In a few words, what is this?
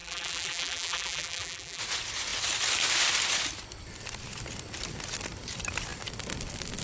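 dry leaves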